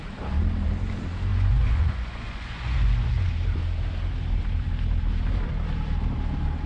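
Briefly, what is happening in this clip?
Chevrolet Prisma 1.4 car driving slowly along a rough, muddy dirt track, its engine running steadily under heavy wind rumble on an outside-mounted microphone.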